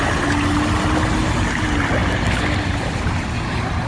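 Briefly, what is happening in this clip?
A car drives through floodwater on a street.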